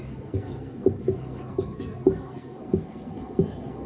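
Marker pen writing on a whiteboard: about eight soft, irregularly spaced taps and strokes as the tip meets the board, each a short dull knock.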